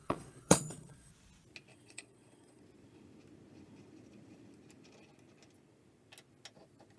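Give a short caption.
Hand tools and metal parts clinking and knocking on a lathe's cast-iron gearbox and bed.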